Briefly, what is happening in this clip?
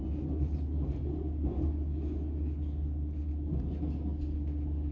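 DT5 U-Bahn train running on open track, heard from the driver's cab: the rumble of wheels on rail under a steady electric hum and a faint motor whine.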